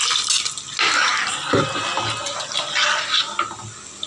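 Water poured from a steel mixer jar into tomato gravy in a kadai, then a metal ladle stirring it, with a few sharp clinks of metal on metal.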